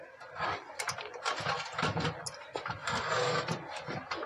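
Irregular clicks, knocks and rustling of electrical wire and small wiring parts being handled on a bench, with a short scraping rustle about three seconds in.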